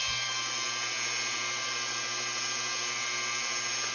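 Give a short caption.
Small handheld rotary tool fitted with a pad, spinning at high speed as it works a knife's brass bolster. It makes a steady high-pitched whine whose pitch wavers as it bears on the metal.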